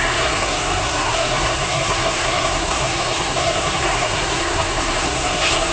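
Steady low mechanical hum of a running machine, with a single faint click about five and a half seconds in.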